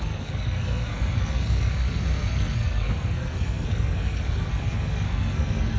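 Steady low outdoor rumble with a fainter even hiss above it, no distinct events.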